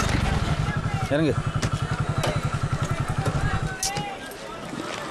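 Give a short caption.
Motorcycle engine running.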